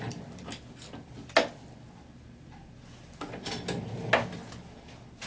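Small instruments being handled: a few sharp clicks over light rustling, the loudest click about one and a half seconds in and two more in the second half.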